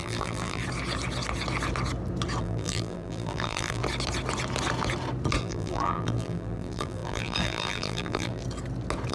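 A metal spoon stirring a thick oat and almond-flour batter in a small ceramic bowl: a continuous scraping, with irregular clinks of the spoon against the bowl that come thicker in the second half.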